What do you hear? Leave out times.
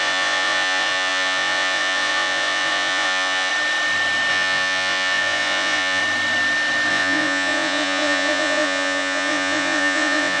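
CNC wood router's spindle whining.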